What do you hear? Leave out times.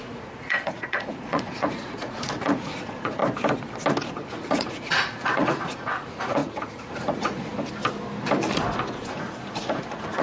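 Screwdriver knocking and clicking against the sheet-steel inner frame of a car door.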